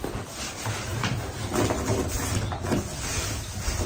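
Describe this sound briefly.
Bed sheet rustling and swishing as it is pulled and tucked in by hand around a bedroll mattress, in soft irregular handling noises.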